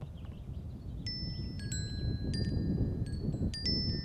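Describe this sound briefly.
Metal wind chimes ringing, about ten strikes at irregular intervals sounding several clear, overlapping tones.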